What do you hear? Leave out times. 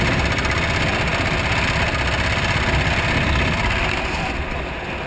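Racing kart's engine running on track, heard from a camera mounted on the kart itself.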